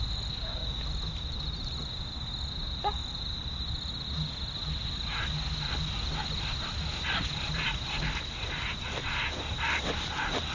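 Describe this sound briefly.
Insects trilling steadily at a high pitch, over a low wind rumble.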